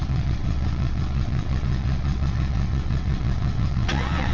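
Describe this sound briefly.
Rock buggy's engine idling.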